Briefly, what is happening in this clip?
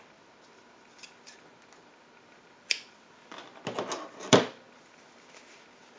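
Scissors snipping loose yarn ends: a few scattered short snips and clicks of the blades.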